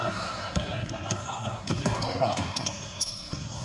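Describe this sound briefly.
Basketball bouncing on a hardwood gym floor during play, with players calling out to each other, all echoing in a large sports hall.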